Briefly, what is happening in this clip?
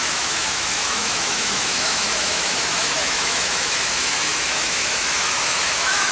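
A steady rushing noise, like running water.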